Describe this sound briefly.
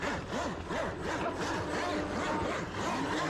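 Electric motors of radio-controlled speedboats whining, pitch rising and falling with the throttle, over a rushing hiss of water spray.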